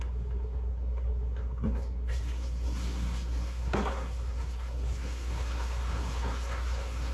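Salt water poured from a five-gallon plastic bucket into a glass aquarium tank: a splashing rush that builds through the second half. A single knock about three and a half seconds in, over a steady low hum.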